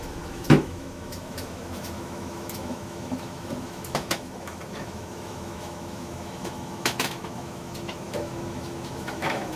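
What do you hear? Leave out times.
Plastic food-dehydrator trays knocking and clattering now and then as they are handled and stacked, over a steady machine hum.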